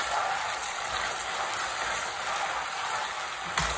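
Spaghetti sizzling in olive oil and starchy pasta cooking water in a frying pan as it finishes cooking, a steady hiss, with a light knock of the tongs just before the end.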